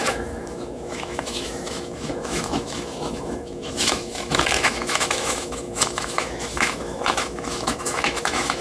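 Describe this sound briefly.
Hands handling a small ring budget binder holding paper bills in clear plastic envelopes.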